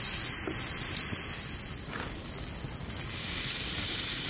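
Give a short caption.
Rack of ribs sizzling on a grill grate over campfire coals, with scattered sharp crackles.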